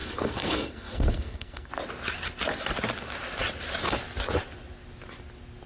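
Paper rustling and crinkling, with scattered light clicks and taps and a soft knock about a second in, as of pages being handled.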